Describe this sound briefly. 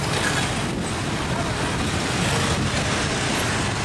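Steady road traffic: motor scooters and cars running past, with wind rumbling on the microphone.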